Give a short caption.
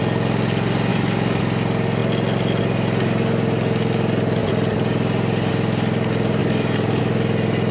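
Craftsman GT5000 lawn tractor's engine running steadily as the tractor is driven.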